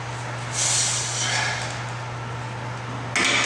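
A lifter's forceful breath during a barbell bench press rep, lasting about a second and starting about half a second in. Near the end, the loaded Olympic barbell clanks sharply against the steel rack's uprights as it is racked.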